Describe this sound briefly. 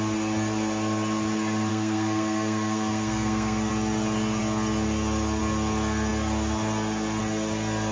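Denver Quota CNC stone router's spindle driving a water-cooled segmented tool along the edge of a stone slab: a steady whine of several pitches over the hiss of grinding and spraying coolant, with the low rumble shifting a few times as the cut goes on.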